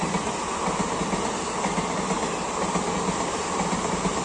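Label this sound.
passing train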